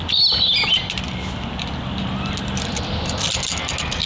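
Camp gear being handled: light clicks and clinks, with a brief high rattle about half a second in, over steady outdoor ambience.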